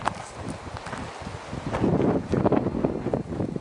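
Several hikers' footsteps crunching irregularly on a dirt and rocky trail, with wind on the microphone.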